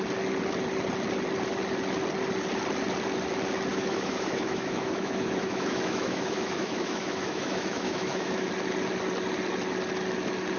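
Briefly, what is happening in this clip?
Paramotor's two-stroke engine and propeller running steadily at cruise power in flight: a constant, even drone with no change in pitch.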